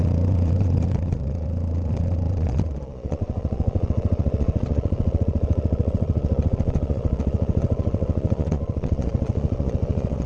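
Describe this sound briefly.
Suzuki DR-Z400S single-cylinder four-stroke engine running under way on a rough dirt track, its revs falling and rising with the throttle several times. Scattered knocks and rattles from the bike jolting over the ruts.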